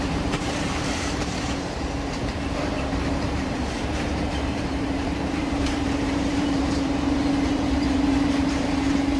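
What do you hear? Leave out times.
Class 37 diesel locomotive's English Electric V12 engine running with a steady deep drone.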